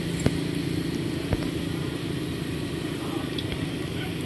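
Steady low rumble of distant road traffic, with two short clicks in the first couple of seconds.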